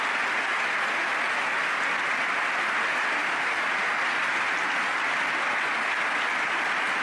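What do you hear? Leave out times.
Large seated audience applauding steadily, a dense, even patter of many hands clapping.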